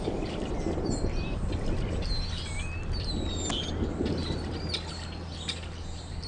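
Distant thunder, a low rolling rumble that slowly fades, with small birds chirping over it throughout.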